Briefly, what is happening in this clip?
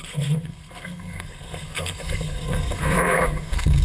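Wind on the microphone, with water rushing and splashing against the hull of a Laser sailing dinghy moving through chop.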